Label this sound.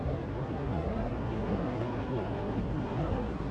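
stream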